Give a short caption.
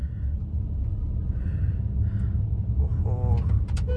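Steady low rumble of a small car's engine and tyres, heard from inside the cabin while driving.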